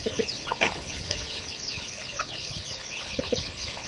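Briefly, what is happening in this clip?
Chickens clucking as they feed.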